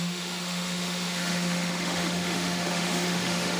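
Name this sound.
lathe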